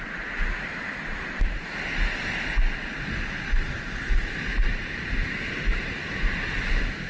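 Ocean surf breaking and washing up a sandy beach in a steady hiss, with wind buffeting the microphone in irregular low thuds.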